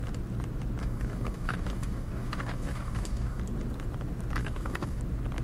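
Scattered faint metal clicks and ticks as a small shouldered screw is turned in by hand through a lever into the frame of a Monroe mechanical calculator, over a steady low hum.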